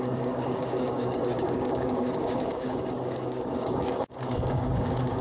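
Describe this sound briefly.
Golf cart running as it drives.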